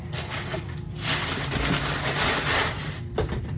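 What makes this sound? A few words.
paper rustling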